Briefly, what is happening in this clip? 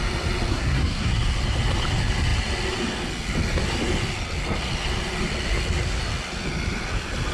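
Mountain bike ridden over a rough track: steady tyre rumble and rattling.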